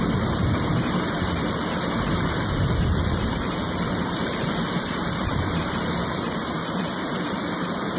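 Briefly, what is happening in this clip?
Steady, heavy rain hissing.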